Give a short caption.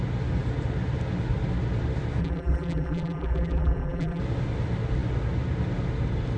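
Steady low background rumble and hum, unchanging throughout.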